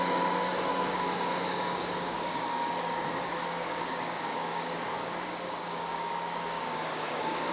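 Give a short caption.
John Deere 8600i self-propelled forage harvester running steadily as it chops crop into a trailer alongside.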